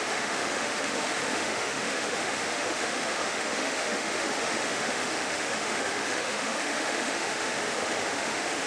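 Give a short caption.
Small creek running over rocks in shallow riffles: a steady rush of water.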